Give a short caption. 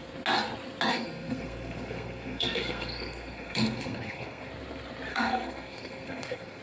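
Metal spatula stirring and tossing food in a wok, scraping the pan with several sharp clanks at irregular intervals.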